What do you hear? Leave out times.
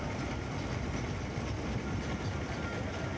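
A wooden river launch's engine running steadily.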